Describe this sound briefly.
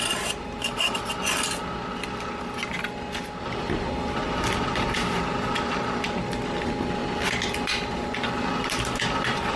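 Felt-tip marker scratching on foam board.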